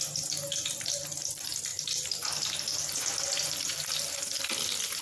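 Egg-coated potato-and-chicken cutlets sizzling in hot oil in a karahi: a steady, dense crackle of shallow frying.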